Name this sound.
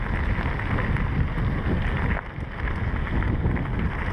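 bike tyres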